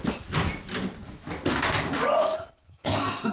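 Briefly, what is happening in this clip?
A man retching and coughing over a toilet bowl in irregular heaves, with short gasps and silent pauses between them.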